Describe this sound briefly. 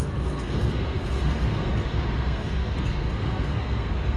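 Running noise of an E4 series Max double-decker Shinkansen, heard from on board at speed: a steady low rumble with faint scattered ticks.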